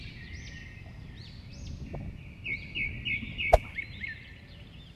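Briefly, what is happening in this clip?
Small birds chirping in quick repeated runs, over a low, uneven rumble of wind on the microphone, with a few sharp clicks.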